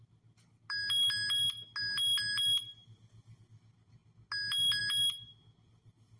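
Software safety-alert tone signalling a PPE violation, a worker without a helmet, played by the detection program. A quick run of about four ringing pulses sounds three times, about a second in, about two seconds in and about four and a half seconds in.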